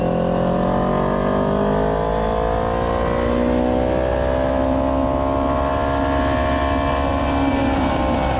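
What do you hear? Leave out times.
Sport motorcycle engine under way on a track lap, its revs rising and falling with the throttle, with wind rumbling over the bike-mounted camera.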